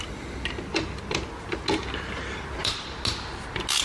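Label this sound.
hand tools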